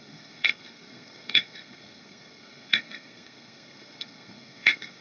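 Jewelry pliers clicking as they grip and bend a fine wire loop: four short, sharp clicks, spaced a second or more apart.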